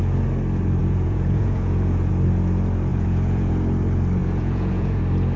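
20 hp Yamaha outboard motor running steadily at part throttle while pushing a small boat along, during its one-hour break-in.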